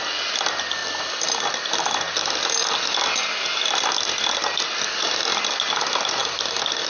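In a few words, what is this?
hand mixer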